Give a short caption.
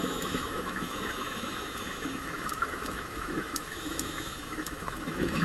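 Scuba diver breathing through a regulator underwater: four breath cycles, each a drawn hiss and a rush of exhaled bubbles, with the sharp high hiss stopping abruptly each time.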